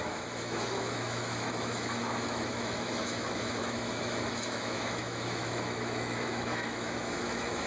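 Champion commercial dish machine running with empty racks: a steady hiss of water spray over a low, even motor and pump hum.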